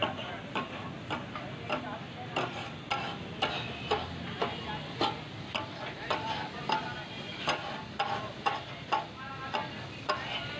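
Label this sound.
spatula on griddle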